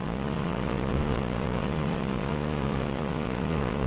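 A steady low mechanical hum made of several held tones over a faint hiss, from a machine running in the room.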